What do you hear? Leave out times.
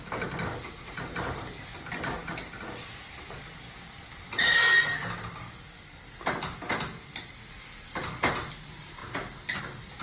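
Wooden spatula stirring and scraping crumbled tofu and garlic in a stainless steel skillet over a gas flame, with a faint sizzle of frying and scattered short scrapes.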